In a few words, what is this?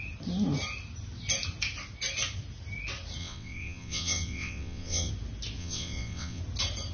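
bird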